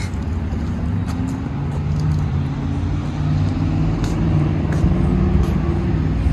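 Steady low rumble of a motor vehicle engine running, its pitch drifting slightly up and down.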